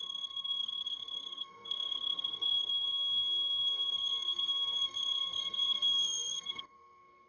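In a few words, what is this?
metal lathe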